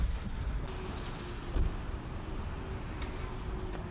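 A car door shutting once with a single thump about two seconds in, over a steady low background hum.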